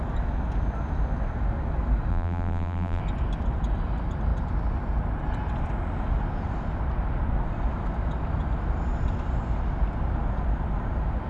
Berlin Tempelhof West
catching city drones and sonic energy on former tempelhof airport. all sounds coming from far, almost no direct sources, reflections from the building, very high gain levels. most of the permanent deep hum comes from the autobahn south of tempelhof, but the city itself has an audible sound too.
(tech note: A-B 60cm NT1a, mic direction NW)